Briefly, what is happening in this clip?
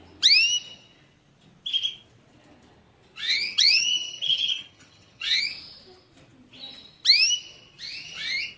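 A small finch calling.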